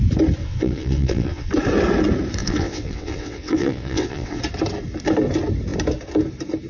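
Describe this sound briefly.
Aluminium drink can rolled back and forth in a plastic tray of boiling liquid nitrogen.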